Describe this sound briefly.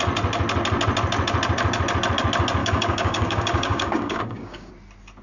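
Industrial triple-feed (walking-foot) sewing machine, model 8672DN, stitching through leather with a fast, even rhythm of needle strokes. It runs in two long bursts that gain a little speed as they go.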